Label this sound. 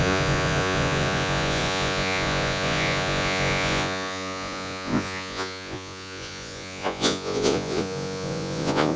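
electric fan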